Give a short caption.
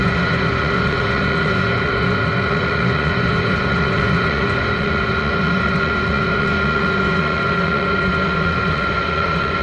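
1983 Honda GL1100 Gold Wing's flat-four engine running steadily at cruising speed, with a steady high whine over the drone, heard from a handlebar-mounted camera.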